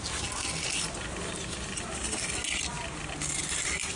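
Large kitchen knife slicing a snakehead fish's flesh away from the backbone, several short scraping strokes with a sharp tick near the end.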